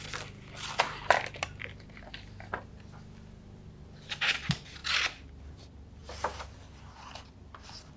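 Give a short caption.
Sketchbook pages handled and turned by hand.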